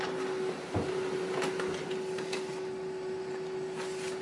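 HP LaserJet M234sdwe laser printer printing a page: a steady mechanical whir with a constant hum and scattered clicks, which cuts off suddenly near the end as the sheet is fed out. It is the page sent over Wi-Fi to confirm that the printer is connected.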